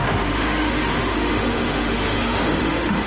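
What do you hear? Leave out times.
SANY SY200C hydraulic excavator working under load: steady diesel engine and hydraulic pump drone, with scattered knocks and clanks as the bucket bites into soil and stumps.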